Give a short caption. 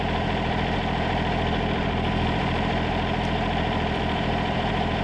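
Kubota L3901 compact tractor's three-cylinder diesel engine idling steadily.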